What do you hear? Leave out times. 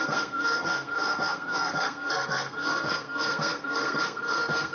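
Rapidor power hacksaw cutting steel tube, its blade rasping in a steady, even rhythm of strokes over a steady high whine. On each backstroke the newly working damper lifts the blade off the work.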